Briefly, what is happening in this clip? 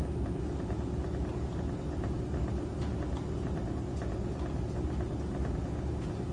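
1960 AMC Kelvinator W70M top-load washing machine spinning, its basket and agitator turning at speed. It runs at an even level, low-pitched and steady.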